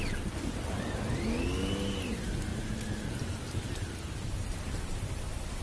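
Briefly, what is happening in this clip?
Heavy rain falling.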